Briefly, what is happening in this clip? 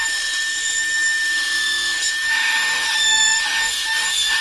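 Compact palm router spinning up and running, its bit cutting a circular groove in hardwood for banding.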